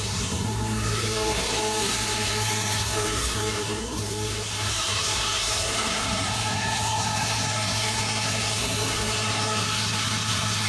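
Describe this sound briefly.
Goblin 420 electric RC helicopter in flight: a steady, even whine from its motor and spinning rotor head, with a whooshing haze above it that shifts slowly in pitch.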